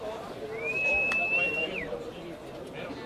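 A referee's whistle blown once for just over a second: a single steady high note that slides up at the start and drops away at the end, over the murmur of spectators' and players' voices.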